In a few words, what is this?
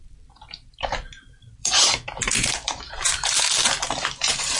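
card pack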